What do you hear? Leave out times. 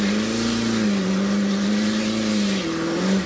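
Ford 6.7 Powerstroke V8 turbo-diesel, fitted with a 66 mm turbo kit, pulling hard, heard from inside the truck's cab. The engine note climbs and drops back several times as the transmission upshifts, with a rushing hiss over it.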